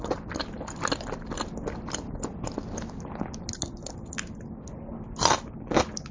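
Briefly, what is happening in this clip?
Close-miked chewing of crispy breaded fried cheese pork cutlet (cheese tonkatsu), the fried crust crunching in irregular runs of sharp crunches between softer chewing.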